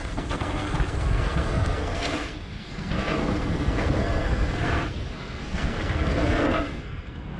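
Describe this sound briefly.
Wind rushing over a helmet-mounted camera's microphone, mixed with mountain bike tyres rolling over dirt, on a fast trail descent.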